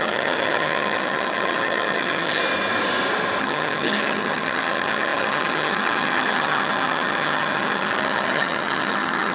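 Steady mechanical running of a radio-controlled scale tipper truck's hydraulic tipping gear as the raised tipper body lowers, with a faint steady whine.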